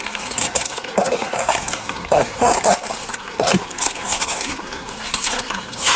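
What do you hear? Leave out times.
Water bailed out of a small muddy rock pool with a metal bowl: repeated scoops and pours, splashing and trickling at irregular intervals.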